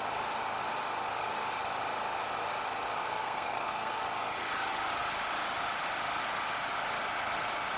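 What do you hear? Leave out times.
Jiangdong JF200 generator's small single-cylinder gasoline engine running steadily while its carburetor is tuned after a no-start repair.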